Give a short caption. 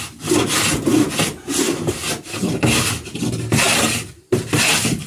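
Hand-tool strokes working the edge of a wooden garboard plank, a rapid scraping and rubbing of tool on wood as the bevel is cut toward a pencil line.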